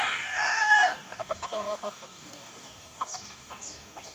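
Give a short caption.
Roosters crowing.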